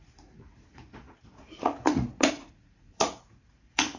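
A rubber balloon being stretched over the neck of a small plastic water bottle by hand, with a few sharp snaps and clicks of rubber and plastic, most of them in the second half.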